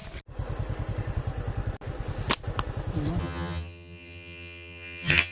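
Motorcycle engine idling with a rapid, even low putter and one sharp click partway through. Near the end comes a single loud, sharp snap.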